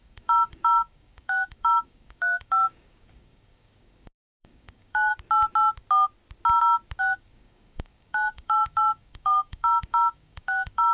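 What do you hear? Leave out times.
Smartphone dialer keypad playing a short two-tone DTMF beep, with a faint click, for each key pressed. The key presses come in quick runs.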